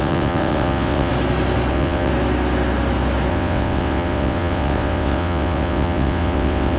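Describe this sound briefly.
Class 185 diesel multiple unit's Cummins diesel engine running steadily while standing at the platform.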